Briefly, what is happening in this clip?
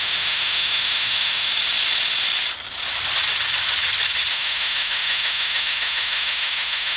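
Compressed air hissing through a tiny LEGO pneumatic double-action engine with a 1x1 piston as it runs, with a fast, even chatter of exhaust pulses.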